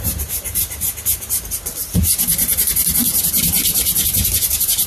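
Eraser rubbed quickly back and forth on printer paper clipped to a clipboard, erasing pencil lines. The faint scrubbing turns into a fast, even run of strokes about two seconds in.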